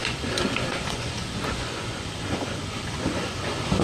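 A few light plastic clicks and taps within the first second or so from a hand handling a DeWalt 20 V power-tool battery pack and its USB adapter, over faint room tone.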